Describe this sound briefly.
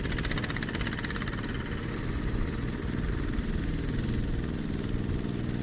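Kubota walking-tractor (power tiller) single-cylinder diesel engines running under load, the engine note rising and falling as they pull.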